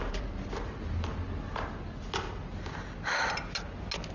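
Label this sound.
footsteps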